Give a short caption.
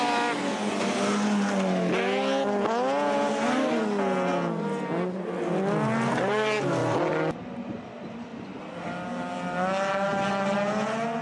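Rallycross race cars on track, their engines revving hard and the pitch repeatedly climbing and dropping.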